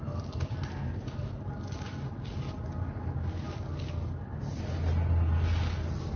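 Handfuls of dry sand-cement and soil mix crumbled and poured from the hands, the grains rustling and crackling as they fall onto the pile. A low steady hum runs underneath and grows louder from about four and a half seconds in.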